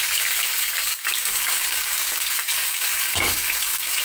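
Diced onion, bell pepper and tomato sizzling in hot olive oil in a frying pan: a steady hiss with small crackles, and one thump about three and a half seconds in.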